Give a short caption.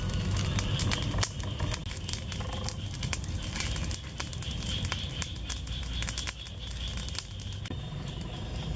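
Small open wood fire crackling.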